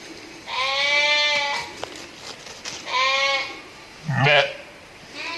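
Sheep bleating: three drawn-out, quavering bleats, the last one short. A short, much louder, harsher call comes about four seconds in.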